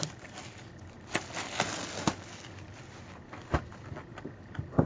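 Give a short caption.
A sealed cardboard box of hockey card packs being opened by hand.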